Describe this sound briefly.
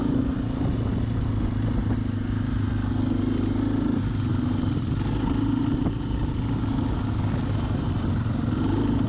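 Kawasaki KLX dirt bike's single-cylinder four-stroke engine running on the trail, heard from the handlebars, its pitch rising and falling as the throttle is worked.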